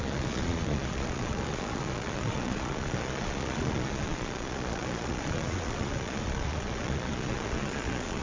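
Steady rush of whitewater river rapids around an inflatable raft, with wind on the microphone.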